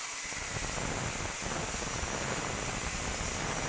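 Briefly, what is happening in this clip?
Electric angle grinder with a cutting disc starting up and spinning with a high whine.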